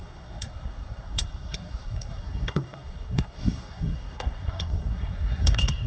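Scattered light metal clicks and clinks from a wrench and hands working on the power steering pump and its lines, over a steady low rumble.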